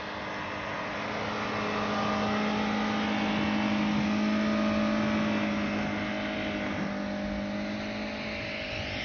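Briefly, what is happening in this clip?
Suzuki Vitara off-roader driving slowly through deep snow past the listener: a steady engine note that grows as it approaches.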